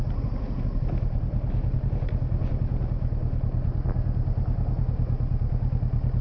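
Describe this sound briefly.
Kawasaki Versys 650's parallel-twin engine running steadily at low speed, heard close up from the rider's position.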